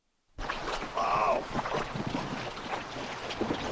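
Dinghy under way on the water: a loud, steady rush of noise that cuts in suddenly about half a second in and slowly fades, with a brief voice about a second in.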